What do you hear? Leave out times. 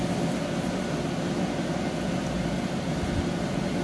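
Steady low background hum.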